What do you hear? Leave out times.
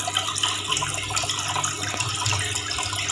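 Aquarium water running and splashing steadily, with a steady low hum underneath.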